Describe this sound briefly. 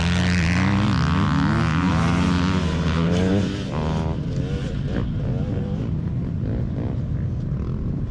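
Dirt bike engines revving up and down hard as enduro riders pass on a woods trail, the pitch climbing and falling with each throttle change.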